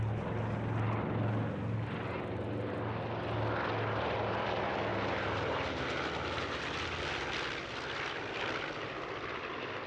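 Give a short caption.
PB4Y-2 Privateer's four Pratt & Whitney R-1830 radial engines and propellers droning on a low flypast.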